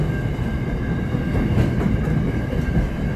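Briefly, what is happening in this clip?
Container freight wagons rolling past close by.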